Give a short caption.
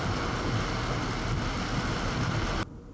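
Car driving on a rain-soaked road: steady tyre hiss over a low rumble, with rain on the car, which cuts off abruptly.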